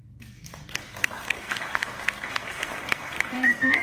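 Audience applause that builds from about half a second in, with a voice starting near the end.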